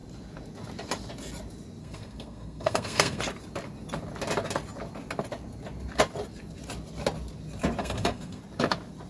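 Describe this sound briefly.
Irregular clicks, taps and light rattles of plastic parts and wiring as they are handled and pushed into place inside the opened body of a Panasonic IH rice cooker.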